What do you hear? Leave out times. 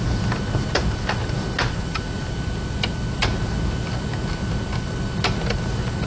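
Screwdriver turning the screws of a metal sectional frame's corner plate.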